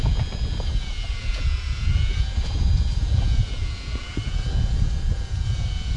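Wind buffeting the microphone on an open boat with a fluttering low rumble, over a thin whine that slowly rises and falls in pitch.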